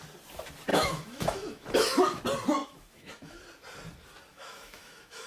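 A person making rough, breathy vocal sounds like coughing, in a cluster of bursts from about a half to two and a half seconds in, quieter afterwards.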